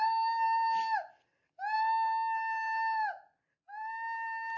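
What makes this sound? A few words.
dog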